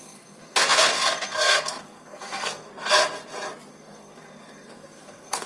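Rasping scrapes and rubs of a nonstick pan as it is set down on an electric coil burner and wiped out inside with a gloved hand: a long stretch about a second in, another around three seconds, and a short scrape near the end.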